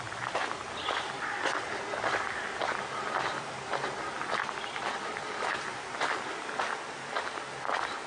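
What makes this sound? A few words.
footsteps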